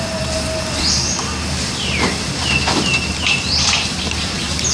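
Short, high chirping calls, several falling quickly in pitch, with a held single note for about a second near the start, over a steady low hum.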